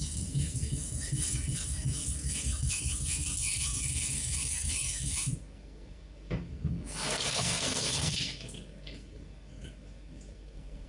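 A Takamura Chromax kitchen knife is stroked back and forth on a wet Japanese waterstone for about five and a half seconds, then stops abruptly. About a second and a half later comes a short rush of running tap water, lasting about a second and a half.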